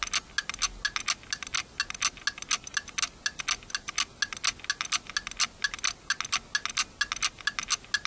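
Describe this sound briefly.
Clock ticking.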